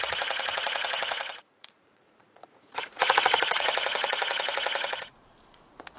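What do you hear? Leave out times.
Electric water gun firing automatically, its pump pulsing in fast, even rattling bursts.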